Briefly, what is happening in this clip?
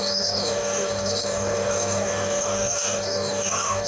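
Metal lathe running with a 12 mm twist drill feeding into the bore of a spinning axle pump body: a steady motor hum under a high, wavering squeal of the drill cutting.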